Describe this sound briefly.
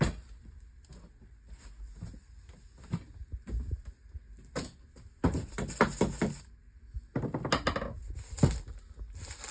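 Irregular knocks and clatter of timber studs and tools being handled during stud framing.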